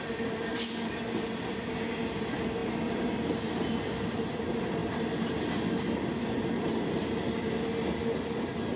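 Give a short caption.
Covered hopper cars of a freight train rolling past close by: steel wheels running on the rails in a continuous rumble with a steady droning hum, and a few sharp clacks now and then.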